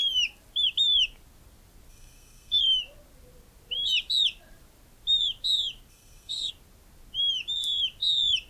Two baby chickens gently peeping